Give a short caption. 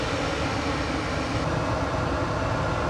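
Airbus A319 airliner's jet engines spooling up to takeoff thrust.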